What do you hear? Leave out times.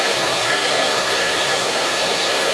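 Handheld hair dryer blowing steadily on a dog's coat, a constant airy rush with a steady high whine.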